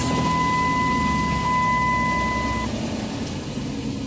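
A 2006 Dodge Grand Caravan's V6 engine starting by remote start, heard from inside the cabin: a brief crank right at the start, then the engine catches and runs, growing gradually quieter. A steady high-pitched tone sounds alongside and stops about three seconds in.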